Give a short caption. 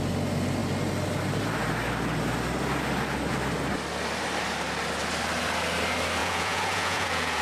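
Jeep Wrangler TJ's engine running hard under load as it climbs a steep rock face.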